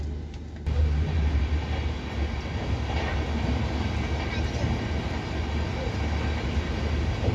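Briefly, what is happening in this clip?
Double-decker AC chair car coach running at speed, heard from inside: a steady rumble and rush of wheels on the rails.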